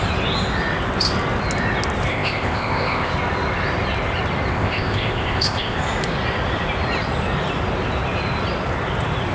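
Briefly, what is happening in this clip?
Steady outdoor nature ambience: an even hiss with faint, scattered bird chirps and a few sharp high ticks.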